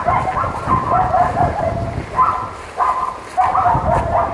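A dog giving a run of short, high-pitched yelps that come in quick groups throughout.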